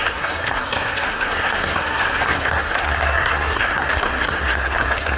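Crowd applauding, a dense steady patter of many hands clapping, with a low rumble underneath.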